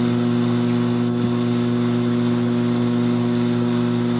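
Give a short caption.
Strauch Mad Batt'r XL electric drum carder's motor running at slow speed, giving a steady, even hum with a few faint clicks of fibre being handled.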